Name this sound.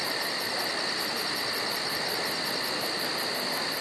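insects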